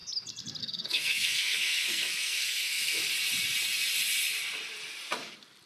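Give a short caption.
Saxon IV K narrow-gauge steam locomotive 99 1568-7 moving slowly under steam. Long blasts of steam hiss from the open cylinder drain cocks alternate with runs of rapid rhythmic chuffs. There is a short whistle note late on.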